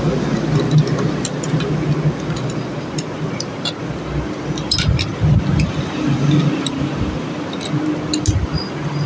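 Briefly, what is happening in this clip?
Small plastic parts of a transforming toy robot car being folded and snapped into place by hand.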